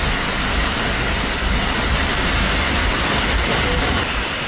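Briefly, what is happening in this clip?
Heavy rain pouring down, a dense steady hiss.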